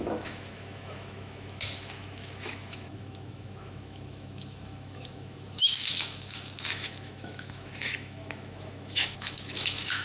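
Light knife clicks and scrapes on papery garlic skins against a wooden tabletop, then a sharp clatter about six seconds in. A cluster of clicks and crunches follows near the end as a metal garlic press squeezes garlic cloves into a ceramic bowl.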